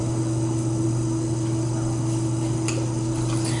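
Steady low electrical hum over faint hiss of room tone, with one short click nearly three seconds in.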